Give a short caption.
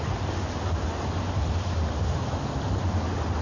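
Small waves breaking and washing up a sandy beach in a steady wash of surf, with wind on the microphone adding a low rumble.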